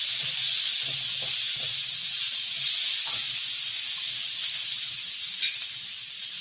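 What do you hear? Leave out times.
Diced fish cake and hot dog sizzling in hot oil in a wok as they are stir-fried, with a spatula scraping and tapping against the wok now and then.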